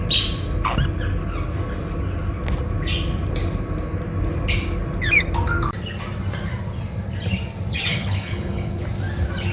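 Exhibition budgerigars giving short, scattered squawks and chirps, several in the first six seconds and a few softer ones after, over a steady low hum.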